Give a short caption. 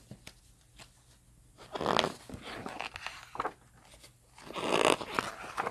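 Pages of a book being turned by hand.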